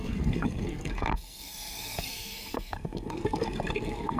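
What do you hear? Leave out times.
Scuba diver breathing underwater through a regulator: two drawn-in breaths as high hisses, with exhaled bubbles bubbling in between.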